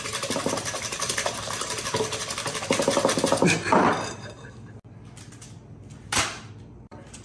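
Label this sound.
whisk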